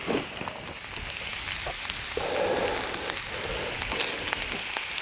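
Bacon, steak and vegetables sizzling on a hot gas barbecue grill plate: a steady crackling hiss full of small pops.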